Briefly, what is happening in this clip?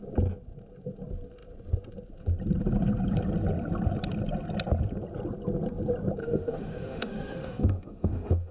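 Scuba diver breathing underwater through a regulator.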